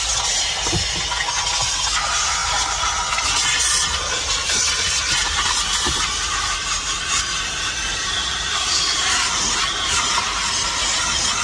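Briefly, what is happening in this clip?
Handheld steam cleaner jetting steam from its nozzle with a steady high hiss, played over a car's plastic centre console trim and carpet, with a cloth rubbing and scraping against the trim.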